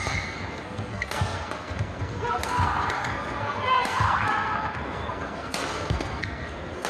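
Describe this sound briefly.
Badminton rally.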